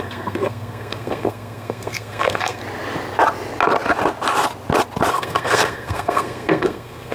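Scattered light clicks and knocks of plastic spice jars and a metal measuring spoon being handled and set down on a wooden cutting board, irregularly spaced, the loudest about three and a half seconds in, over a faint low hum.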